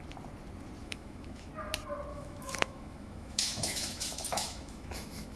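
A puppy gives a short, pitched whine about two seconds in, followed by a sharp click and a second or so of scuffling, clattering noise.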